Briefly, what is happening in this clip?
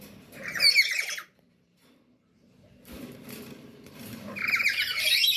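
Lory screeching in harsh, shrill squawks.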